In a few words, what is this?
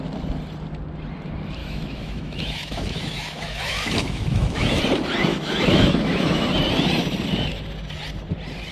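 RC car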